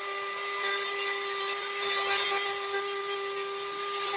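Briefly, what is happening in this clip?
Dremel rotary tool on a flexible shaft running with a steady whine while its small burr grinds lines into the wooden bowl. A scratchy grinding noise rises and falls as the bit is drawn along the wood.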